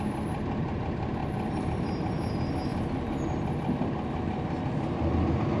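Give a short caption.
A 2011 NABI 40-SFW transit bus's Cummins ISL9 diesel engine and ZF Ecolife automatic transmission, heard from inside the bus while it runs.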